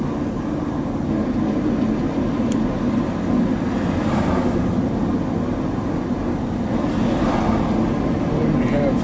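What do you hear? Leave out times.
Steady engine and road rumble heard from inside a moving car's cabin.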